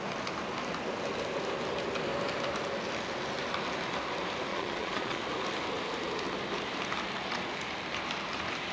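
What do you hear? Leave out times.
N-scale model passenger train running on the layout: a steady rushing whir from the motor and from the wheels rolling on the track, with many faint, irregular clicks.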